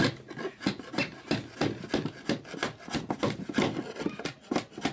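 Wood chisel paring the protruding ends of wooden plugs flush with a board's face: quick, repeated scraping strokes of steel on wood, about three a second.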